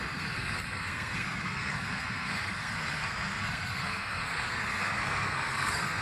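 Freight train cars rolling past on the rails: a steady rumble with a hiss of wheels on track.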